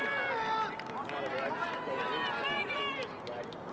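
Several voices shouting and calling out across an open field, overlapping, with no clear words.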